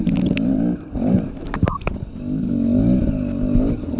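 Dirt bike engine revving up and down as it climbs rough ground. The throttle drops off about a second in and picks up again, with sharp knocks of rocks and the bike's chassis.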